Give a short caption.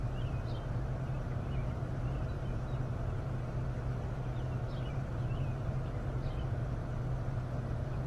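Outdoor ambience: a steady low hum under a broad rushing noise.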